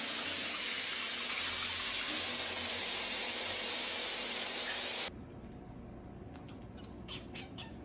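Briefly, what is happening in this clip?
A cat calls out briefly with its mouth wide open.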